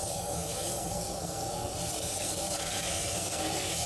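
Water spraying from a handheld shower head with a steady hiss.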